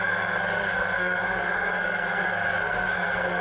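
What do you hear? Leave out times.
Multirotor drone's electric motors and propellers running with a steady, unchanging whine, heard from the camera carried on the drone.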